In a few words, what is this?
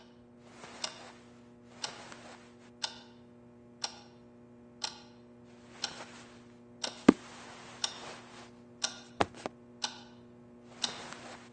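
clock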